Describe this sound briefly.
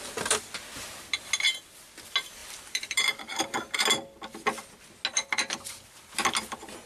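Irregular metallic clicks, knocks and scrapes as a steel workpiece is handled and worked loose from an ER collet chuck on a stopped lathe.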